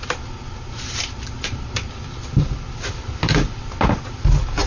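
Trading cards being handled and set down on a table: faint, irregular clicks and taps, with a few heavier knocks in the last second and a half.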